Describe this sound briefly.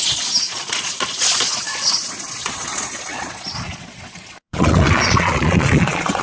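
Water splashing and spattering onto a water buffalo's hide as it is washed down, uneven throughout.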